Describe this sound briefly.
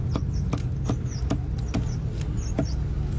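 A cleaver chopping roast duck on a wooden chopping block.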